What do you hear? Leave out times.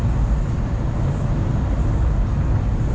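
Running noise inside a former JR West 413-series electric train carriage, a steady low rumble of wheels on rail.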